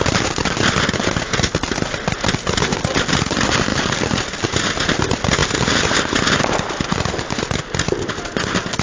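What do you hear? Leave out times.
Funke Blumenfontäne ground fountain firework spraying sparks, with dense rapid crackling throughout.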